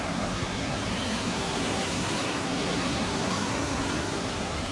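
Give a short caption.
Road traffic noise.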